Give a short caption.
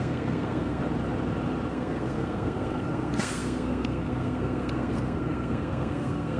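A vehicle engine idling steadily.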